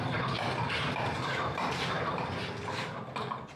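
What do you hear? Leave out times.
Metal tool chest being moved into place.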